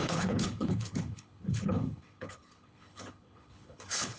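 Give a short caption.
The plastic cabinet of a twin-tub washing machine knocking and scraping as it is tipped upright and shifted on a concrete floor, in irregular clusters of bumps with quieter gaps between.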